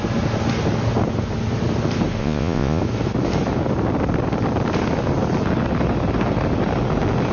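Wind buffeting the microphone over a boat running at speed: the steady drone of a Yamaha 175 four-stroke outboard under way and water rushing in its wake.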